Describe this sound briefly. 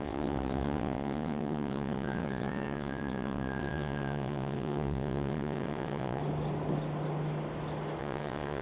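Diesel locomotives hauling a long loaded coal train towards the listener.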